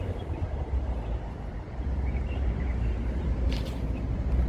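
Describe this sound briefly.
Outdoor ambience.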